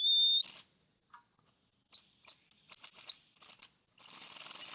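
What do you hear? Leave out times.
Miniature three-cylinder steam engine running fast on compressed air, a steady high hiss of exhausting air.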